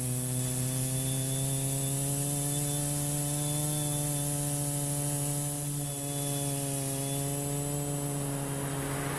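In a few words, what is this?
quadcopter drone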